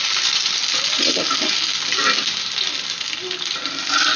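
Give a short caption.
An egg frying in a little ghee, sizzling steadily in the pan, with a few short scrapes of a spatula as it is worked loose from the bottom.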